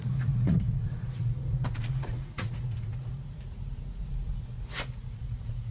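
A steady low hum with several sharp knocks and clicks inside the cab of a John Deere 4630 self-propelled sprayer, the loudest knock about half a second in; the hum fades in the second half.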